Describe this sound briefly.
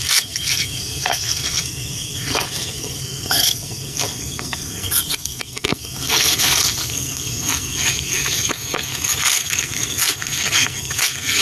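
Kitchen knife chopping mustard greens on a thick wooden chopping block: irregular quick knocks as the blade cuts through leaves and stalks into the wood.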